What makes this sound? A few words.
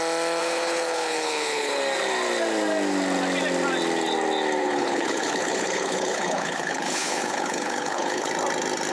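fire pump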